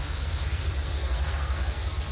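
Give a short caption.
A large flock of starlings chattering in the trees.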